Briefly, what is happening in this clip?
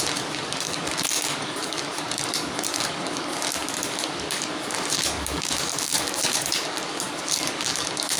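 Thin plastic bag worn over the hand as a glove, crinkling irregularly as the hand pats and rolls mashed potato mixture into shape on a steel plate.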